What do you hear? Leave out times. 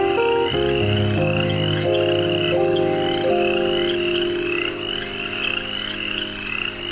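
Meditation track.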